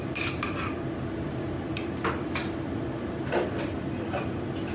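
A metal spoon tapping and scraping on a ceramic plate, knocking the last chopped vegetables into a pot: a quick run of clinks in the first second, then single clinks and knocks of dishes and utensils every half second or so. A steady low hum runs underneath.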